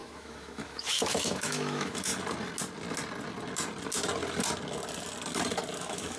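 Modified Beyblade Burst spinning tops, one a super-ized Alter Chronos, whirring in a plastic stadium. A second top lands with a clatter about a second in, and the two then clash with sharp clacks about twice a second.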